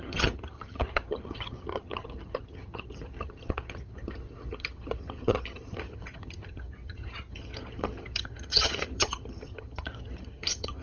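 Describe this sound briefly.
Chewing and biting of rotisserie chicken, with short clicks and crunches.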